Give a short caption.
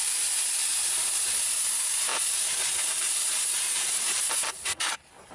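Oxy-fuel cutting torch hissing steadily as it cuts through sheet metal.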